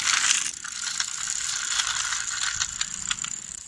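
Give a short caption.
Toy Tata Ace mini truck rolled along rough concrete, its wheels and running gear giving a rapid clicking whir.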